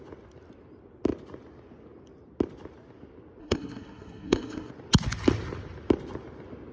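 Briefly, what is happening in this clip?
Raccoon Neon Skies firework firing a long run of shots.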